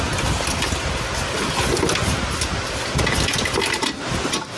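Irregular metallic clicks and clinks of a hand tool on a 12 mm bolt as it is loosened and taken out of a metal battery tray. The clicks bunch together in the second half, over steady background noise.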